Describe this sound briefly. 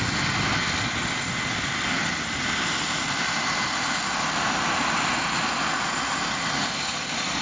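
Turbine-powered radio-controlled scale model Mil Mi-24D Hind helicopter hovering low: a steady high turbine whine over the rushing of the rotor.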